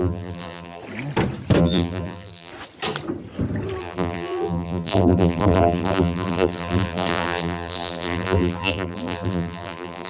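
Irregular knocks and thumps on a metal boat, with water splashing and lapping around the hull.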